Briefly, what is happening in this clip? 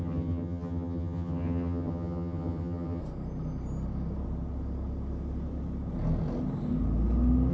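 Alexander Dennis Enviro400 double-decker bus heard from inside the lower deck: the diesel engine runs low and steady.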